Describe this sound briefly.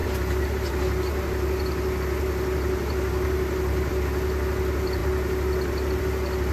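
IMT 539 tractor's three-cylinder diesel engine running steadily while the tractor drives across a field, heard from inside the cab.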